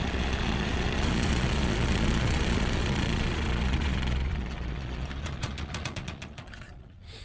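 MEP-802A military diesel generator set running steadily, then shutting down about halfway through: the engine's beats slow, spread apart and die away, stopping near the end.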